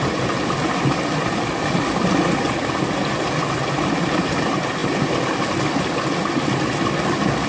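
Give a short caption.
Small stream spilling over rocks into a pool: a steady, unbroken rush of running water.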